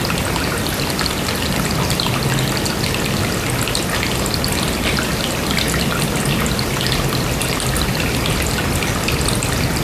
Unnamed Road, Pont-de-Montvert-Sud-Mont-Lozère, France - Sound Scape Forest runoff winter river
soundscape forest runoff small light winter river and wind in the summits
ORTF DPA 4022 + Rycotte + PSP3 AETA + edirol R4Pro